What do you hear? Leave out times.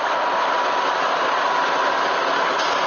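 Steady road and wind noise inside a moving car.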